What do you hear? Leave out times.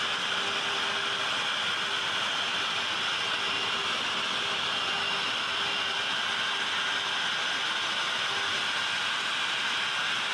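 Industrial machinery running steadily: a loud, even rushing noise with a constant hum and a fainter high whine.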